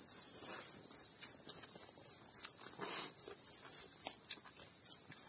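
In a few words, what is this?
insect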